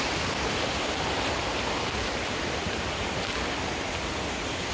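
Steady rushing of flowing creek water, an even wash of noise, with a couple of faint clicks.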